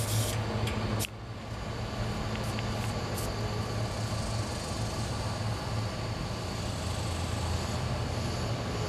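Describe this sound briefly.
M.G. Newell barrel dumper and crusher/grinder running under its electric motors: a steady low machine hum with mechanical rattle while the barrel cradle tilts up to dump.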